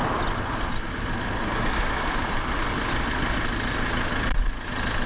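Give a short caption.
Ford Transit MK7 van's engine running as the van is manoeuvred in to the kerb and left idling.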